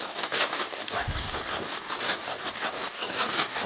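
Mixed bird seed poured into a bird feeder: a dense patter of small ticks and rattles, with a low bump just over a second in.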